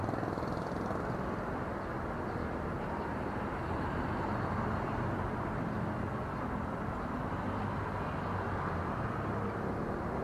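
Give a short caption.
Steady background rumble of distant road traffic, an even noise with a faint low hum.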